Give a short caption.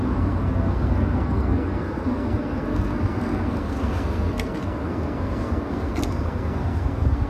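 Steady low rumble of road traffic, with a few faint ticks over it.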